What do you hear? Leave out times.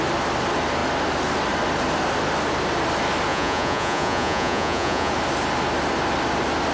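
Loud, steady industrial machinery noise with a low hum underneath, unbroken throughout.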